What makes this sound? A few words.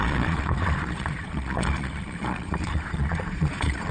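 kayak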